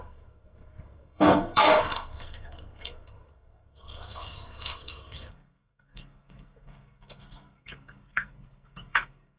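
Fritter batter hitting hot frying oil in an aluminium kadai: a loud burst of sizzling about a second in that dies away, with more sizzling around three and a half to four and a half seconds in. Near the end come a string of light metallic clinks from kitchen utensils.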